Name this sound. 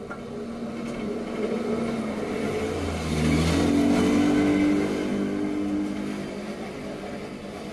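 vehicle engine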